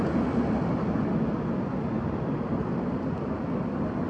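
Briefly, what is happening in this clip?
Continuous city road traffic.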